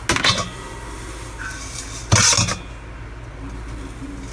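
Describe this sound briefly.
A metal spoon clinking and scraping against a stainless steel mixing bowl as powders are spooned in, with papery packet rustling.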